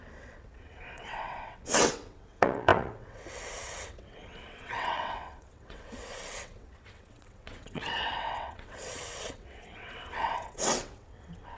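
Fingers mixing basmati rice with curry on a plate, making repeated short wet squishing sounds, with a few sharp clicks of dishes knocking together.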